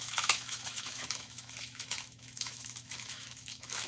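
Light crinkling and scattered small clicks from Blu-ray cases and packaging being handled, over a steady low hum.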